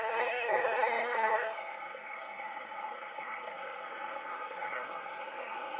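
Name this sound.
model train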